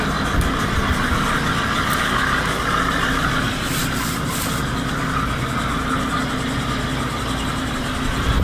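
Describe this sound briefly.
Steady outdoor background hum, like a distant motor.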